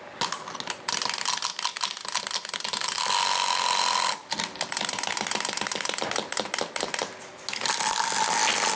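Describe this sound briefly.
Clockwork wind-up hopping toys running on a hard floor: a rapid, steady clicking clatter from their spring mechanisms as they hop.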